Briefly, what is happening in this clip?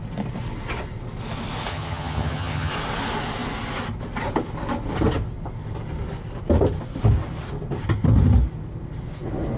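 Cardboard boxes and packaging being handled and opened.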